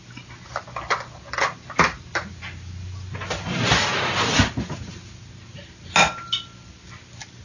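Light clicks and knocks of dishes and utensils on a kitchen table, and a rustle. About five and a half seconds in comes one sharp clink of glass, which rings briefly with a single tone.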